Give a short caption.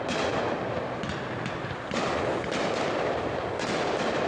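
Aerial fireworks display: shells bursting in rapid succession, with sharp bangs and crackle.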